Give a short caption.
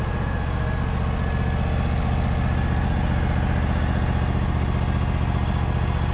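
Briggs & Stratton Vanguard V-twin engine running through a box muffler, smooth and quiet.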